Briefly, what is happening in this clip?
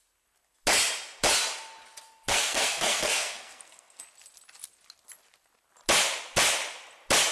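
Revolver shots fired in a practical shooting stage.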